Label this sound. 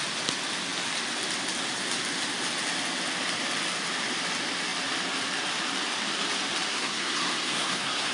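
model train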